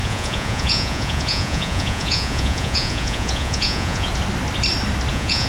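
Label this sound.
chirping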